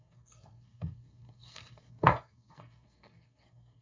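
Picture book being handled as a page is turned: faint paper rustling, with a soft knock about a second in and a louder knock a little after two seconds.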